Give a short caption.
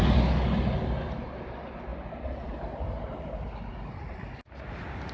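A city bus driving past close by.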